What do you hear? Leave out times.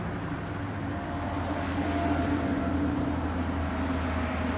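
Street traffic noise with vehicle engines running.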